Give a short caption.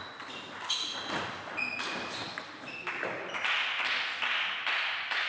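Table tennis balls clicking and pinging as they bounce on tables and are struck by bats, many scattered knocks from several tables in a hall.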